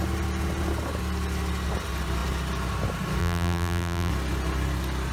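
Motor vehicle engine running steadily, a loud low hum.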